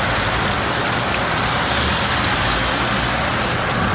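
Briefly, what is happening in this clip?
Model train running along its track.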